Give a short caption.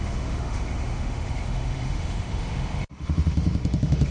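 Motor vehicle engines running close by, a steady low rumble.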